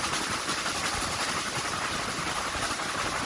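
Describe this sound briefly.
Steam locomotive whistle held on one long steady note.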